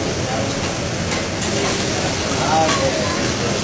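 Rice and vegetables sizzling on a steel teppanyaki griddle as a steady hiss, with a few sharp scrapes and taps of a metal spatula on the plate.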